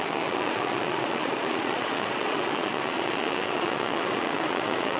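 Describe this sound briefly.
Steady traffic noise from a busy avenue, with city buses and cars passing.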